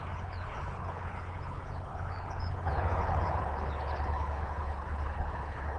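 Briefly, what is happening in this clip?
A steady low engine hum, like a vehicle idling.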